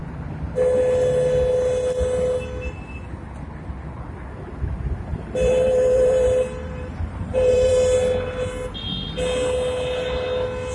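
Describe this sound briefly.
Car horn honking in four long held blasts.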